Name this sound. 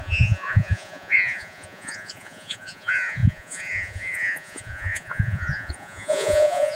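bird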